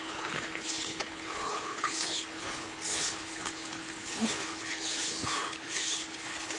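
Bouldering climber's hands and rubber climbing shoes scuffing and tapping on granite holds while moving through a steep overhang. There are a few sharp taps, the loudest about one and a half seconds in, among short scraping rubs.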